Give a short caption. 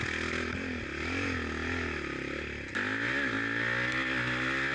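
Off-road vehicle engine revving up and easing off again and again while riding a rough trail, with rattles and knocks from the ride.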